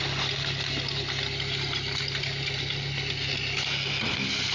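Portable fire pump's engine running steadily, with clattering of hose couplings and a rising hiss of spraying water near the end.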